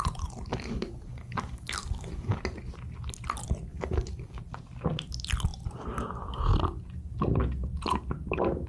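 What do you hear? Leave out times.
Close-miked chewing and biting of soft chocolate cream bread.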